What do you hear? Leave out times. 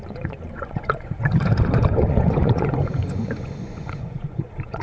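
A scuba diver breathing underwater through a regulator.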